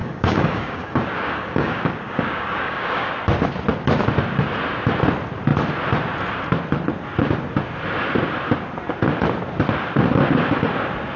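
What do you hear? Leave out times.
Fireworks display.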